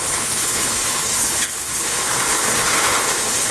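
Small handheld electric power tool running steadily, with a brief dip about one and a half seconds in.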